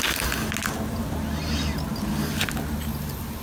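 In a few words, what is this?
handling noise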